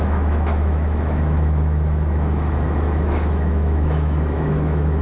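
Steady low hum of a passenger train standing at the platform, heard close beside its coaches, with a few light ticks over it.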